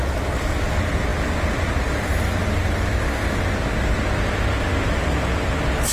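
Steady road traffic noise: a low rumble of idling and passing vehicles, with a short sharp hiss near the end.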